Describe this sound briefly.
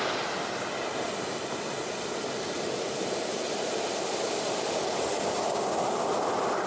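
Ocean surf breaking.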